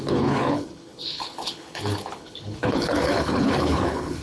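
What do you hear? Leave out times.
Metal ladle stirring a pot of liquid and scraping against the aluminium pot in repeated strokes.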